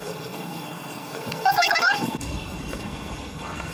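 A single short, high, wavering vocal call about one and a half seconds in, lasting under a second.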